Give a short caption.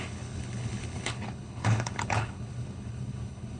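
Sharp plastic clicks and knocks from a Sony Walkman WM-FX301 cassette player being handled, its keys pressed and the case turned over, over a faint steady low hum.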